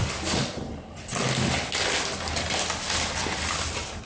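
Rummaging in a box of packed items: a bump at the start, then a run of rustling and crinkling with many small clicks as wrapped pieces are handled and unwrapped.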